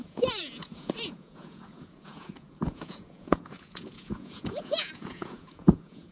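Children's high-pitched squeals and shouts during play in the snow, with a few short sharp knocks in the middle.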